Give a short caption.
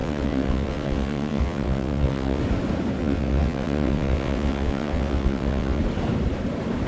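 Wind and sea water rushing around a sailing boat, a steady wash of noise with gusts of wind buffeting the microphone.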